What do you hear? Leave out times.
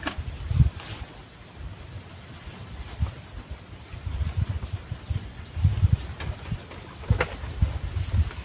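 Scattered clicks, knocks and low bumps of gear being handled close to the microphone, irregular and with no steady rhythm.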